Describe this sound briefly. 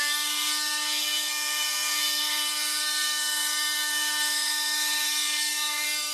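Corded oscillating multi-tool running with a steady high whine as its blade cuts into the soft, rotted balsa core of a fiberglass boat hatch.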